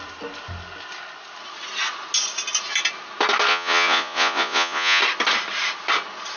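Clattering and clicking as a portable tabletop cooker is handled and set up. Plastic and metal parts knock together in a quick, uneven run of clicks, thickest in the middle.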